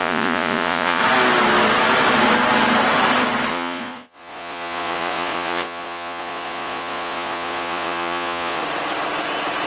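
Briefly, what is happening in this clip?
John Deere tractors and a self-propelled forage harvester at work chopping grass for silage, their diesel engines running steadily.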